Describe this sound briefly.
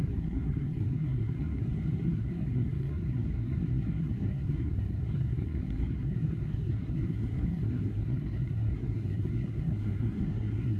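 Steady low cabin rumble of a Boeing 777-300ER climbing out: its GE90-115B engines at climb power and the airflow past the fuselage, with a faint steady high tone above it.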